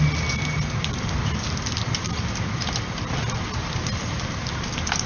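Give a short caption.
House sparrows pecking at birdseed on asphalt.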